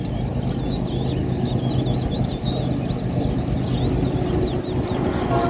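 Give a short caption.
General Electric diesel-electric locomotive approaching with its passenger train, the engine's steady low drone and the rumble of the train growing gradually louder.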